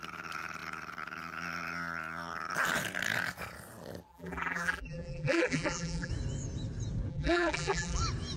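A dog vocalising: a drawn-out sustained sound at first, then, after a short break, several short yelps that rise and fall in pitch over a low rumble, the loudest near the end.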